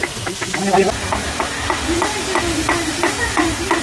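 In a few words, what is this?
mallet and chisel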